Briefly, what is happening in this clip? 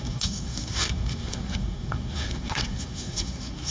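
Pokémon trading cards being slid out of an opened foil booster pack and handled.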